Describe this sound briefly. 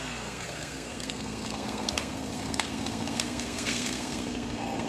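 Two-stroke gas chainsaw cutting a pine trunk near the ground. Its engine pitch wavers as it bites, dips briefly.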